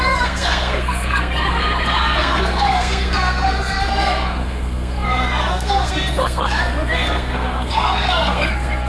Walking through the park, Jogging game, Binaural recordings, ( Keep the volume slightly larger opening )Zoom H4n+ Soundman OKM II